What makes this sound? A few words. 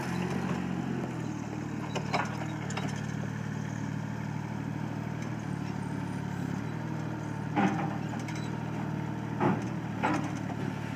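forklift engine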